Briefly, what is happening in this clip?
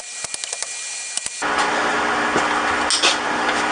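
Hammer blows on a steel transformer core.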